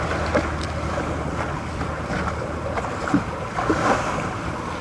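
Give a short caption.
Water rushing and splashing past the hulls of a sailing trimaran under way in a fresh breeze, with wind buffeting the microphone. A few sharp clicks stand out from the steady wash.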